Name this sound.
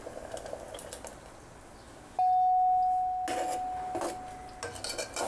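cooking pot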